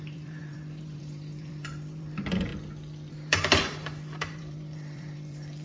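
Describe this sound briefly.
Kitchen handling sounds: a few short knocks and clatters.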